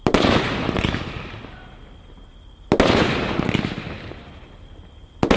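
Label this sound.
firework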